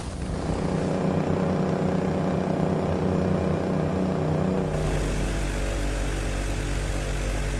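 Outboard motor of a bass boat running steadily at speed. About five seconds in it gives way to an airboat's engine and propeller running, with a deeper rumble.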